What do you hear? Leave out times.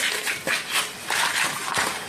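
Rustling and crinkling of a shipping bag as a hand rummages inside and pulls out a small boxed item, with scattered light clicks and taps.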